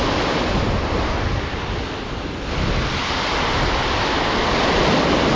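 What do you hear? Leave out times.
Ocean surf breaking and washing up a sandy beach, a steady rushing wash that swells louder as each wave breaks, with wind buffeting the microphone.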